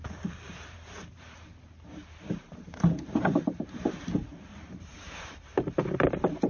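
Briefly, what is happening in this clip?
Rustling, creaking and clicking as a dead branch snagged on the fishing line is handled and pulled up by hand.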